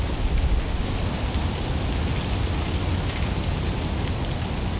Soundscapes > Nature
Wind in the trees with birds chirping in the distance. Recorded with a Rode NTG-3.